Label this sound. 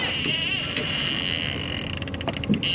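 fishing reel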